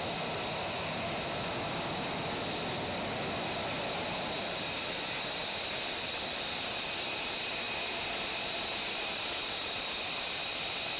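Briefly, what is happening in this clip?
Lockheed Martin F-35A Lightning II's single Pratt & Whitney F135 turbofan running steadily at ground idle close by: a loud, even rush with a high whine.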